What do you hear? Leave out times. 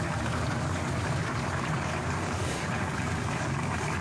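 A loud, steady rushing hum with a low drone, like a kitchen fan or appliance running.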